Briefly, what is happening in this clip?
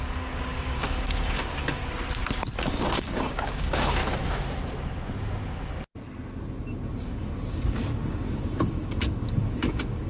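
SUV driving slowly over a rough dirt trail, its engine a steady low rumble under road and wind noise.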